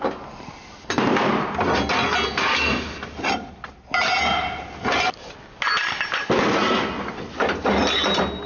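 A power tool working the steel of a truck frame rail, in three loud bursts of about two seconds each that start and stop sharply.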